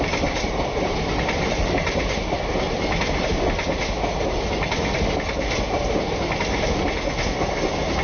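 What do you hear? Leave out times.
Freight train of covered NMG wagons passing close by at speed: a steady clatter of wheels over rail joints and rumble of the wagons.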